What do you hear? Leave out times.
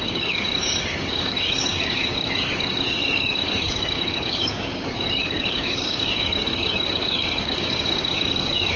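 Outdoor insect chorus, likely crickets.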